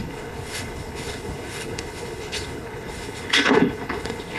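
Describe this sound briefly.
Cardstock and paper being handled: light clicks, taps and rustles as the flap with the wax seal and brad closure is worked.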